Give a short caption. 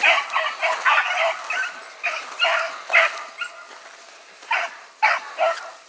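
Rabbit hounds giving tongue in quick, repeated barks as they run a rabbit's trail.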